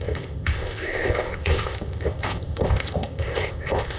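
Hand folding and turning over wet sourdough dough in a plastic tub: a few short, irregular sticky sounds of dough against hand and plastic, roughly half a second to a second apart.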